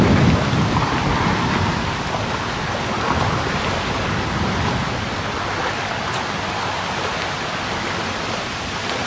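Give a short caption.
Severe thunderstorm sounding: a steady hiss of wind and rain.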